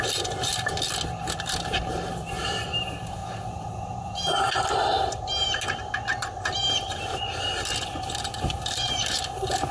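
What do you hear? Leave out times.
Socket ratchet clicking in quick runs as bolts are tightened on the engine of a 1991 Firebird 3.1 V6, with short pauses between the runs.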